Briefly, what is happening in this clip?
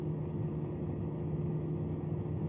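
Small 7.2-volt DC motors driving the fans of a homemade cardboard air conditioner, running with a steady hum and whir.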